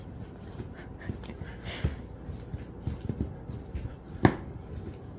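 Bread dough being kneaded by hand on a countertop: soft, irregular thuds as the heels of the hands push and fold it, with one sharper knock a little before the end.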